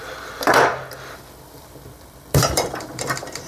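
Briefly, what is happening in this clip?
Handling noise from stripping thick mains wire by hand: a handful of sharp clicks and knocks as the wire and a pair of pliers are worked and set down on a wooden desk.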